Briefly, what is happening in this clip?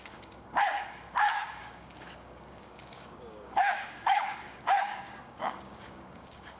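Jack Russell terrier barking in short, sharp barks at a remote-controlled toy car, about eight barks in irregular bunches of one to three.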